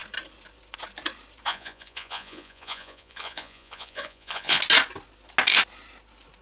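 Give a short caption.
Workshop sounds of metal parts and power tools. Scattered clinks and knocks come first.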